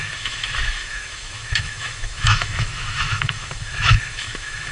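Honda XL500S single-cylinder four-stroke engine running at low speed on a rough dirt trail, with several sharp knocks and clunks at irregular times as the bike jolts over ruts.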